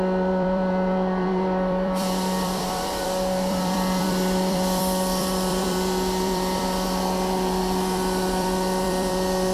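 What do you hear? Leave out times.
Paint spray gun hissing as it sprays paint, over the steady hum of a paint booth's ventilation fan.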